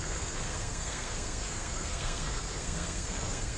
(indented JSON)
{
  "title": "黎孝公園, Taipei City - Rainy Day",
  "date": "2015-07-04 18:53:00",
  "description": "Traffic Sound, in the park, Rainy Day",
  "latitude": "25.02",
  "longitude": "121.56",
  "altitude": "21",
  "timezone": "Asia/Taipei"
}